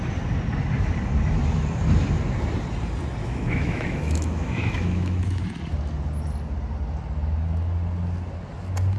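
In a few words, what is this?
vehicle engine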